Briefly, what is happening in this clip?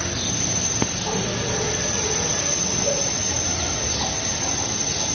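Crickets chirring in a steady, high-pitched trill, over the faint low rush of a gas stove burner.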